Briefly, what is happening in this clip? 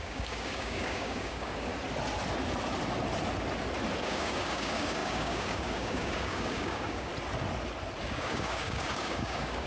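Sea waves breaking and washing over shoreline rocks in a steady wash, with wind blowing on the microphone.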